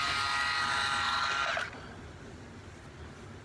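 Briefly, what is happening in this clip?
Phisco RMS8112 rotary electric razor, with three rotary shaving heads, running against the cheek and jaw in a steady hum.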